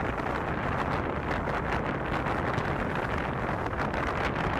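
Steady, even rushing noise with no breaks and no firework bangs in it.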